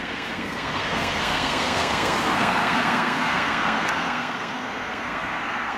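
A car passing on the road, its tyre and road noise rising to a peak about two and a half seconds in and then fading.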